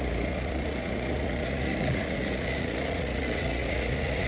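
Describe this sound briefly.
An electric carpet machine's motor runs with a steady low hum and a thin whine.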